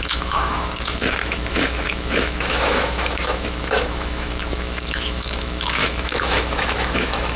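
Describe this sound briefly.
Close-miked crunching and chewing of off-brand Goldfish-style crackers: irregular crisp crunches over a steady low hum.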